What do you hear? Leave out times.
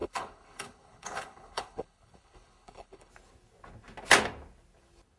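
Window screen being fitted back into a sliding window's frame: a series of light knocks and clicks.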